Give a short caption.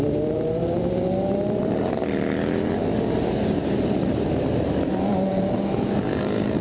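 Motorcycle engine accelerating through the gears.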